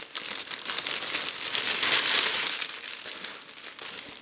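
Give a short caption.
Crinkly plastic wrapping being handled and pulled open around a folded bandana.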